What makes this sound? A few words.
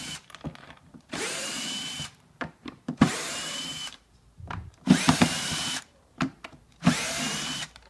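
power drill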